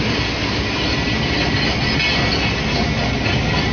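Scania R450 truck's diesel engine idling steadily, heard from inside the cab, with a short click about two seconds in.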